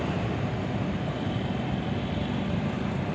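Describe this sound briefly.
Steady city road traffic: vehicle engines and tyres running.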